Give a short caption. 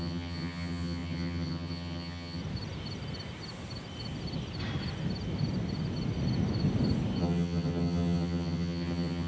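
Outdoor ambience.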